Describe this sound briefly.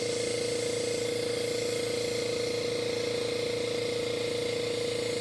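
Small airbrush compressor running steadily with a strong hum and rapid pulsing, under the hiss of an airbrush spraying thinned transparent red paint.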